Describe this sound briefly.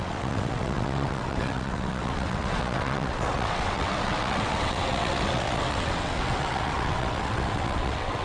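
Street traffic heard from a moving bicycle, with low wind rumble on the microphone throughout.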